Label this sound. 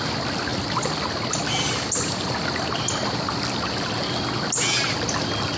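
bolts and nuts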